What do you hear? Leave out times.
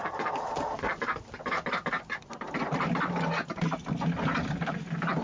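Domestic ducks quacking, over and over in runs of short calls with brief pauses between them.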